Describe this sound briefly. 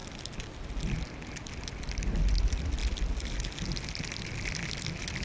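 Snowboard sliding through powder snow: a soft hiss full of fine crackling.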